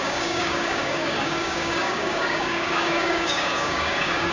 Ναυάρχου Παναιτίου, Τήνος, Ελλάδα - Soundscape consinisting of church bells and horns at the end of the Holy Procession of St. Pelagia.
Anniversary of the Vision of Saint Pelagia.
At the end of the Holy Procession boats and buses using their horns at the same time with the church bells to participate in the celebration. Also, you can listen some children playing near the recording, a game with lids of refreshments
This is a Recording made by the soundscape team of EKPA university for KINONO Tinos Art Gathering.
Recording Equipment:Zoom Q2HD
Tinos, Greece, 23 July 2018